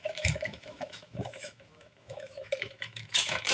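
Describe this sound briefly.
Soda sipped through a straw from a plastic fast-food cup. Small clicks and taps of the cup being handled come first.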